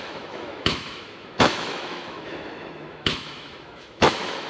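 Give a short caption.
Aerial firework shells bursting.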